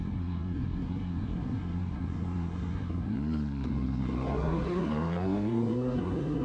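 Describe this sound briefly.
Kawasaki Ninja ZX-10R's inline-four engine idling.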